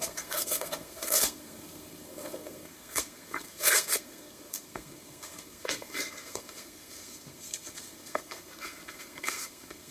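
Paper and cardboard rustling and crackling as a card-backed envelope is opened by hand and tape is pulled off it, in short irregular bursts, the loudest crackle about three and a half seconds in.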